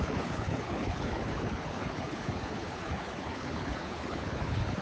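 The Potomac River running high and fast after heavy rain from the remnants of Hurricane Ida, a steady rush of flood water swirling below.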